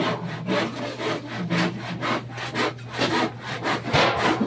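Hand saw cutting wood in quick, regular back-and-forth strokes, about three a second, with one louder knock near the end.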